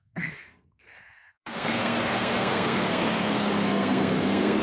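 Turbocharged diesel truck engine running hard and steady, with a thin high turbo whistle over it while the boost gauge shows pressure. It cuts in suddenly about one and a half seconds in, after a short clatter near the start.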